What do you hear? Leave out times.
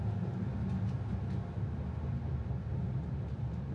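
Interior of a Tatra T3 tram moving off and running: a steady low rumble of the running gear.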